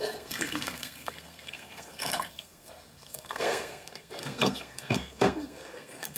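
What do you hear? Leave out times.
Scattered knocks and clicks.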